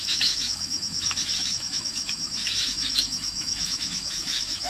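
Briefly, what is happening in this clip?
Steady high-pitched chorus of insects droning in the vegetation, with scattered small clicks and rustles from hands pulling apart food on a banana leaf.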